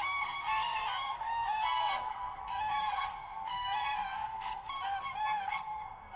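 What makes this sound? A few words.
crane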